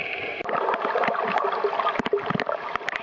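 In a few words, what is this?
underwater ambience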